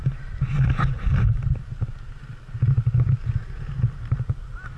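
Wind buffeting a skydiver's camera microphone, a low rumble that comes in uneven gusts, with a few faint knocks and rustles.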